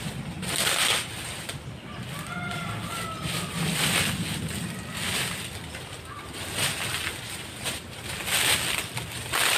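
Leaves and branches rustling in several short bursts as the branches are handled, the loudest just before the end.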